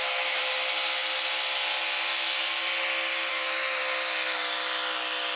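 V8 hot rod pulling tractor's engine running hard at steady revs, pulling the weight-transfer sled under full load.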